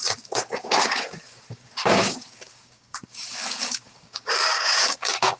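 Packaging on trading-card boxes being torn open and handled: a run of sharp crackles and crinkles, with two longer stretches of rustling tearing near the middle and the end.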